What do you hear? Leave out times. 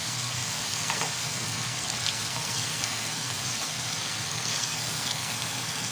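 Yardlong beans and ground pork sizzling steadily in a hot wok, with a few light knocks and scrapes of a wooden spatula stirring them.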